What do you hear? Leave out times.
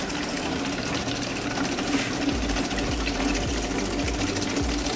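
Water pouring and splashing inside the plastic-bottle water wheel of a homemade washing-machine-motor generator, over a steady machine hum as the rig spins.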